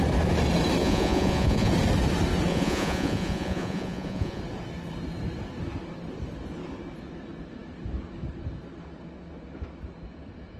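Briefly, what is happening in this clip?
Union Pacific freight train of empty oil tank cars passing at speed, the steel wheels rumbling on the rails.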